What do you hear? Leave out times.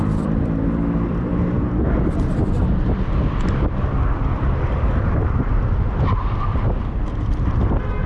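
Road traffic heard from a moving bicycle: cars passing on the adjacent road, their engine and tyre noise rising and falling as they go by, over a steady low rumble.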